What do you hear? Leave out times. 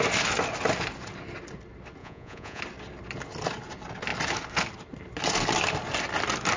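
Aluminium foil and parchment paper wrapping crinkling and rustling in bursts as a seitan loaf inside it is pulled apart by hand and fork.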